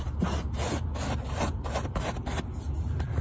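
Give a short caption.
Lilly Brush Mini Pet Hair Detailer, a small rubber-tipped brush, scraping in quick, repeated short strokes across car floor carpet, pulling up embedded dog hair.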